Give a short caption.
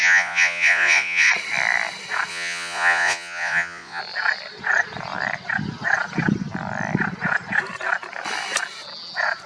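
A chorus of pond frogs calling continuously in fast, chattering croaks.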